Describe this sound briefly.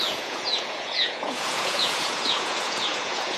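Water running steadily as it pours from a tap and over boiled bamboo shoots in a pot for rinsing.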